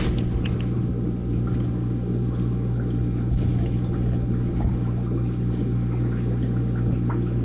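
Aquarium filter running: water pours and trickles into the tank over a steady low hum. A few brief sharper sounds come near the start and again about three and a half and four and a half seconds in.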